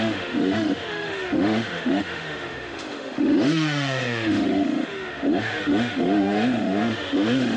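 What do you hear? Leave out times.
KTM 125 SX single-cylinder two-stroke dirt bike engine being ridden.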